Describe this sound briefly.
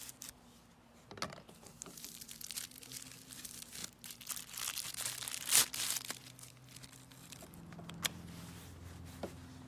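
Workshop handling sounds as welding gear is set out.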